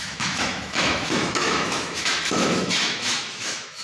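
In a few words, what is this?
ball bouncing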